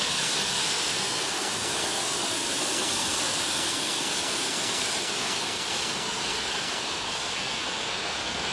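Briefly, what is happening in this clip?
Steady, loud rushing noise of the Antonov An-225 Mriya's six turbofan jet engines as the giant aircraft moves along the runway.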